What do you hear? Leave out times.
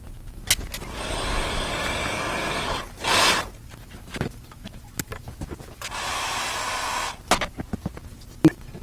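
Heat gun blowing in a few short spells, shrinking heat-shrink tubing over the smoker's heating-element wire connections, with scattered clicks and taps of the wires and tools being handled in between.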